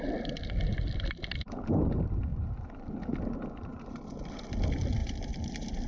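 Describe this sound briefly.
Muffled underwater sound picked up by a submerged camera: water gurgling and sloshing with irregular low rumbles, and three short stretches of higher hiss.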